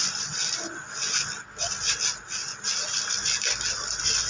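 White plastic packaging crinkling and rustling in the hands as it is peeled open, with uneven crackles. The sharpest crackle comes about three-quarters of the way in.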